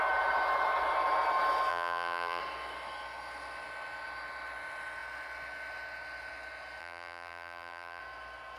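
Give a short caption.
Model Canadian Pacific SD70ACU diesel locomotive running along the layout with a train of covered hoppers.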